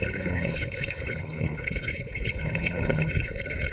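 Water in a bong bubbling steadily as someone takes a long hit from it.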